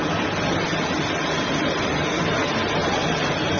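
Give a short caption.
Metal-machining equipment, such as automatic lathes, running steadily, giving a dense, even mechanical noise.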